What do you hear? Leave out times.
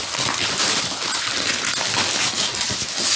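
Packaging being handled, crinkling and rustling in an irregular run of crackles.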